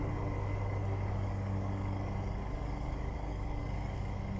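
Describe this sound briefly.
Scag Cheetah zero-turn riding mower running with its blades cutting grass.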